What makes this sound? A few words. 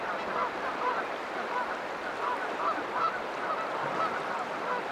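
goose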